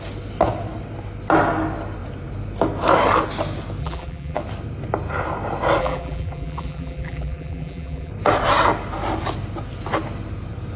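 Chef's knife slicing oyster mushrooms on a plastic cutting board: irregular sharp taps of the blade striking the board, the loudest about one and a half seconds in, with short scraping swishes as the blade cuts through and slides across.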